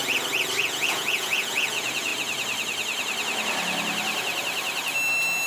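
Aftermarket motorcycle anti-theft alarm siren on a Honda Dream 125, set off by pressing the remote's lock button, cycling through its tones: a rising-and-falling wail about twice a second, a much faster warble about two seconds in, then steady stepped beeps near the end.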